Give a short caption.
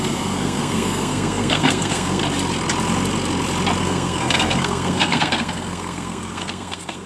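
JCB 3DX backhoe loader's diesel engine running steadily while it works the backhoe through brush, with occasional short sharp knocks.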